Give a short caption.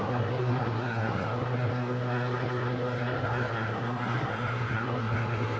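Lashup of GE diesel-electric freight locomotives (C36-7 and C30-7MP units) running under power as they approach and pass, a steady deep engine drone over a broad rushing noise.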